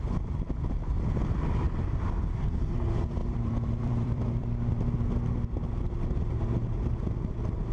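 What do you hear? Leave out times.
Car engine and road noise heard from inside the cabin while driving at speed, loud and steady.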